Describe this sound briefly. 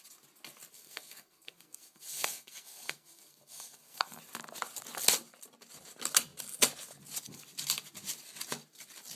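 Plastic mail bag and paper packaging being handled, crinkling and tearing in irregular bursts as a package is unwrapped by hand.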